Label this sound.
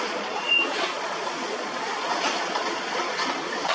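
sea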